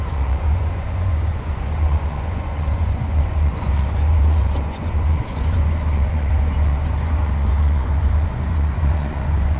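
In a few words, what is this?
diesel engine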